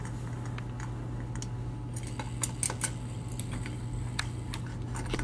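Scattered light metallic clicks and ticks of a 4 mm hex key working the six bolts on an aluminium oil-centrifuge bowl, over a steady low hum.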